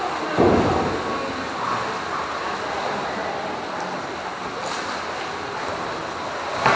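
Pool water sloshing and splashing as a capsized kayak is handled and tipped in the water, with a louder splash about half a second in and another near the end.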